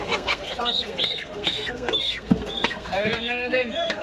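Heavy cleaver chopping raw chicken on a wooden stump block, a run of sharp knocks. Short high chirps of birds repeat about five times in the middle, over voices in the background.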